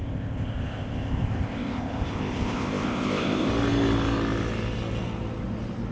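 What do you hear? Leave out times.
Road traffic going by.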